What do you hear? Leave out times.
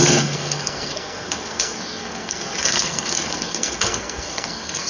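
Handling sounds from loading pork knuckles onto a metal rotisserie spit on a wooden cutting board.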